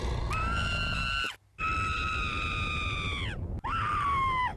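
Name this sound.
scream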